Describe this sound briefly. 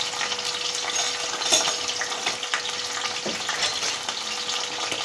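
Raw jackfruit cubes sizzling and crackling steadily in hot oil in a kadai, shallow-frying until golden brown, with a faint steady hum underneath.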